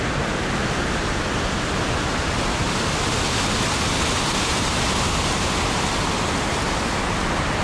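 Storm wind rushing through the treetops ahead of a thunderstorm. A steady rushing noise that swells for a couple of seconds about halfway through.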